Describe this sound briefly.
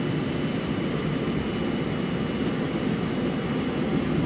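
Light rail car running along the track, heard from inside the car.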